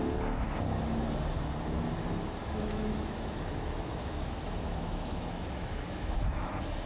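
Steady rumble of a heavy diesel engine running, mixed with the rush of freeway traffic passing.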